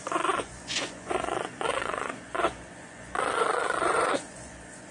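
Three-week-old Pomeranian puppy making its first play growls, a string of about five short rumbling growls, the longest lasting about a second near the end.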